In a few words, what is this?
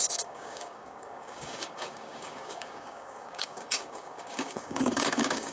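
marker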